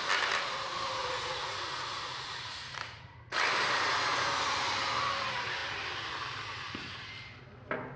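Power drill unscrewing the screws of a metal cutter's handle switch: two runs of a few seconds each with a short break between, the motor's whine falling slowly in pitch through each run. A short click near the end.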